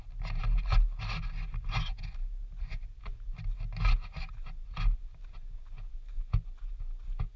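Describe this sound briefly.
Footsteps crunching on a gravel trail, mixed with scraping and knocking handling noise from a camera on a hand-held pole, over a steady low rumble.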